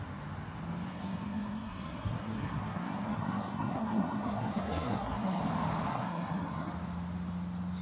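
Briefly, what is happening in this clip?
Road traffic noise: vehicles pass on the road.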